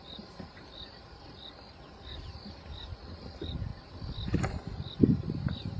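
Insects calling: a steady high buzz with a short chirp repeating about one and a half times a second. Several low thumps and rumbles come in near the end, the loudest about five seconds in.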